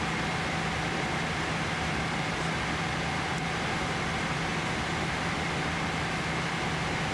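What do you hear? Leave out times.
Boeing 777-300ER cabin noise in cruise: the steady drone of airflow and engines, with a strong low hum and fainter higher steady tones.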